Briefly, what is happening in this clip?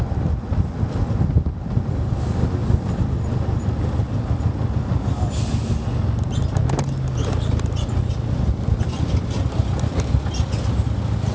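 Steady vehicle engine and road noise with wind rushing past, heard from a rider moving along a road in traffic.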